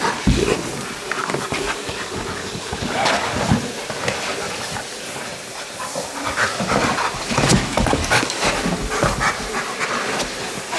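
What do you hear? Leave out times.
A Rottweiler panting as it mouths and paws a hard plastic Jolly Ball, with scattered knocks and scrapes from the ball being handled.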